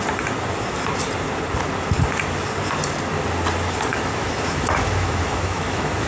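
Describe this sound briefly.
Scattered light clicks and taps of hands working dough close to the microphone, with glass bangles on the wrist clinking, over steady background noise.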